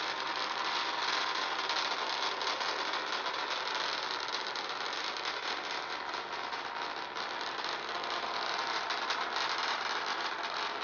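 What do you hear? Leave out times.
Starship SN9's Raptor rocket engines firing during powered ascent.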